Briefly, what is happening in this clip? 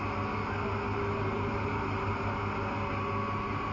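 Fire truck engine running, a steady mechanical drone.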